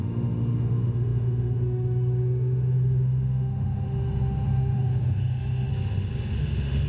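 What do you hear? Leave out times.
Bass boat's outboard motor accelerating hard at take-off.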